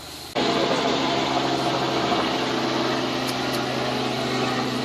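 Safari vehicle's engine idling with a steady hum; it gets abruptly louder about half a second in.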